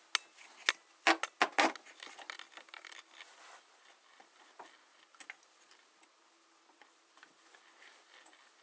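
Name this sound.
wooden slices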